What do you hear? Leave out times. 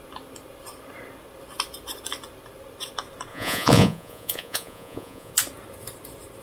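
Paper-craft handling: scattered soft clicks and rustles as a paper doily is dabbed with glue from a fine-tip bottle and pressed onto a paper tag.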